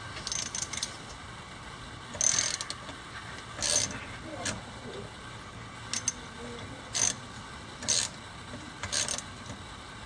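Ratchet wrench clicking in short bursts at irregular intervals, about one burst a second, as it loosens a bolt in the end cap of an electric motor's metal housing.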